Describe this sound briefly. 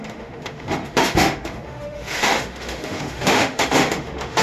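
Metal hand tools clinking and clattering against each other and the engine casing on a workbench.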